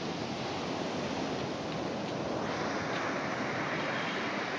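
Ocean surf breaking and washing up onto a sandy beach, growing louder about halfway through.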